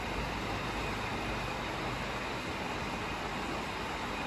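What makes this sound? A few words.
truck engine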